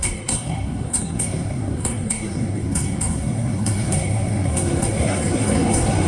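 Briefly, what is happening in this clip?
Level-crossing warning bell ringing in even, steady strokes as a freight train approaches.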